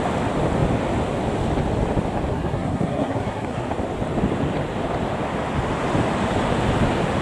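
Steady low rushing noise of wind buffeting the microphone, mixed with the taxiing Boeing 737-800's jet engines at idle.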